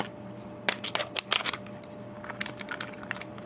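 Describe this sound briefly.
Hex bit driver turning the hex nut inside a steel padlock body.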